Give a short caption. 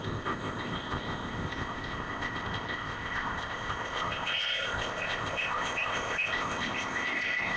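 Archive recording of a steam-hauled train on the move, with a steady rapid clatter of wheels and rolling stock.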